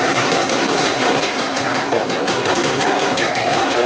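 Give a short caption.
Electric commercial vegetable cutter running with a steady motor hum, while carrots pushed down its side chute are sliced by an 8 mm slicing disc with a rapid, continuous clatter. The texture of the cutting changes a few times as new pieces are fed in.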